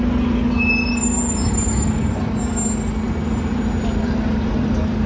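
Bus engine running with a steady low rumble and hum, and a few brief high-pitched squeals between about a half and two and a half seconds in.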